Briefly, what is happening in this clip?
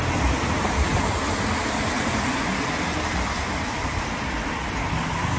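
Wind buffeting the microphone.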